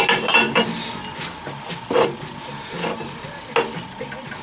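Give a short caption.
A hammer striking a center punch into a steel control arm.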